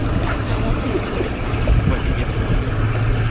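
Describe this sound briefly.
Bass boat outboard motor running steadily at idle, a constant low hum, over wind and lapping water, with a few light knocks.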